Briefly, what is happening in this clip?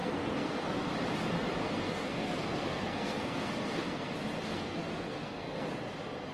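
Freight train's wagons rolling past on the rails: a loud, steady rumble and wheel noise.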